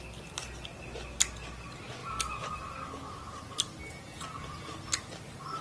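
Close-up mouth sounds of chewing crisp fried mole crickets and raw red chilli: sharp, irregular crunchy clicks, about one a second.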